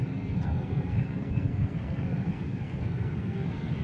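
Chevrolet Malibu's naturally aspirated engine running on methane through a fourth-generation STAG 200 GoFast gas injection system, under way on the road: a steady low engine drone and tyre rumble heard inside the cabin.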